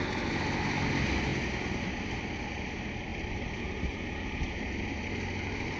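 Crop thresher running with a steady mechanical drone.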